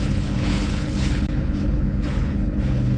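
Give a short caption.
Vehicle engine running steadily, heard from inside the cabin, under a loud wash of rain and wind noise that swells and eases in gusts.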